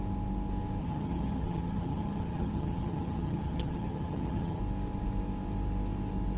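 A steady hum holding several fixed tones, with a few faint clicks, one near the start and one about four seconds in.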